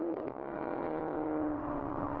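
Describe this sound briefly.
Tuned BMW X6M twin-turbo V8 through an Eisenmann exhaust with Dinan mufflers, accelerating hard up to and past the listener.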